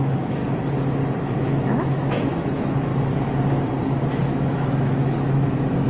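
Steady low mechanical hum of a refrigerated display case, one even drone with no change.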